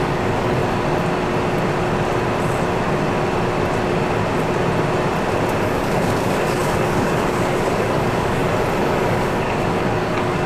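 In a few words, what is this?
metal lathe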